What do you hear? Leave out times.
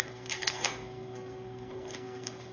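Protective cover being peeled off red plastic kit panels: a scatter of short crackles and light plastic clicks over a faint steady hum.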